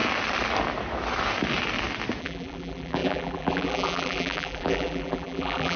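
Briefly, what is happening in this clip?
Fireworks going off: sharp bangs at uneven intervals, sometimes several in quick succession, with crackling between them.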